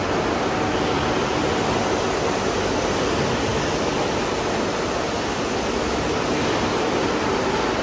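Steady, loud, even hiss and hum of factory machinery in a steel-bar workshop. There are faint steady tones in it and no distinct knocks or pauses.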